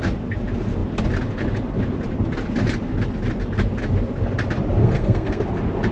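Low, steady road and tyre rumble inside the cabin of a Tesla Model Y driving on, with faint scattered ticks. The car is electric, so there is no engine note.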